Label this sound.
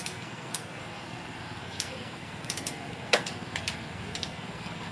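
engine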